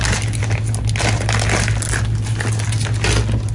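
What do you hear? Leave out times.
Clear plastic bags crinkling as a hand picks them up from a cardboard box insert, in a string of irregular crackles.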